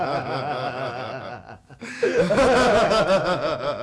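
Two men laughing hard, a long run of quick ha-ha pulses; it dips briefly about halfway through, then picks up again louder.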